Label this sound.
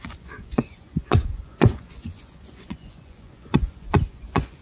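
hatchet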